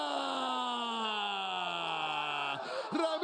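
A football commentator's long drawn-out shout celebrating a goal, one held call for about three seconds whose pitch falls steadily before he breaks back into rapid talk.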